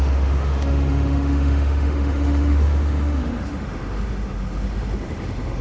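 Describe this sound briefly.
An engine running at a steady low pitch.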